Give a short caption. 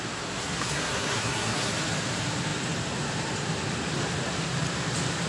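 Steady road traffic noise with a few faint clicks.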